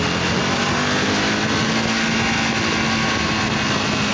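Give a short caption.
Motorcycle engine heard from the rider's seat.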